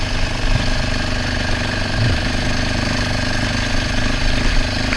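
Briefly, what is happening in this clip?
ATV engine running under way on a gravel trail.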